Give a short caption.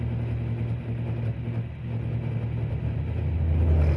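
Milling machine running while an end mill cuts a slot in 3/8-inch plate steel.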